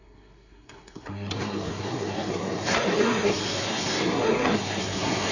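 Bagless cyclone vacuum cleaner running, a steady motor hum with a loud rush of air. It comes in about a second in and cuts off abruptly at the end.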